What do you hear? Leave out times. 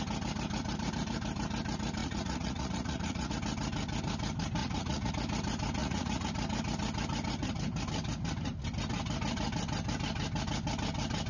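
LS V8 swapped into a squarebody Chevy truck, running steadily on its first start with a couple of cylinders not firing, which the owner puts down to rust-fouled injectors on the right bank and fuel pressure that is too high.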